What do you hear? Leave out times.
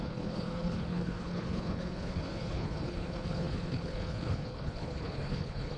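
2017 Kawasaki Ninja 650's parallel-twin engine with its stock exhaust running under way, over constant wind rush on the bike-mounted microphone.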